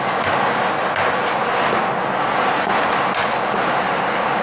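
A few sharp, irregularly spaced clicks from someone working a computer at a desk, four clear ones and two fainter ones, over a steady background hiss.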